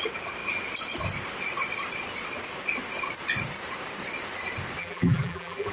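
Steady high-pitched chorus of insects, unbroken throughout, with a few soft low thumps, the strongest about five seconds in.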